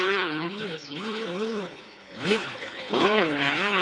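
Dirt bike engine revving with a buzzing note that rises and falls with the throttle. It drops off about two seconds in, revs back up, then holds a high steady note.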